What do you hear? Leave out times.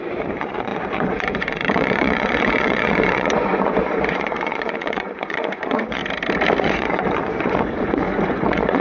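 Mountain bike descending a dirt singletrack: a steady rush of wind and tyre noise on the camera's microphone.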